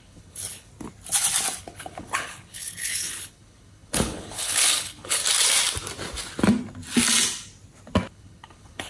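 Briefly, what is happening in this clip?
Small plastic containers of glitter being opened and shaken out, and clay pieces set into a tray of slime: irregular bursts of clicking, rattling and scattering sounds with short quiet gaps between.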